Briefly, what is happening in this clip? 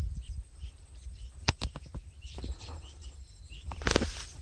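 Birds chirping outdoors over a steady low rumble of wind on the microphone. A few short bursts of noise break in.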